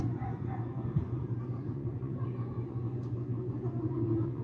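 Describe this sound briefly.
A few light clicks and a tap from handling small parts and wire.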